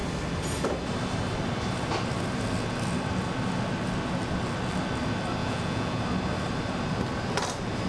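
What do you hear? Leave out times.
Steady machine hum with a few faint high tones, broken by occasional short clicks and knocks, about five in all.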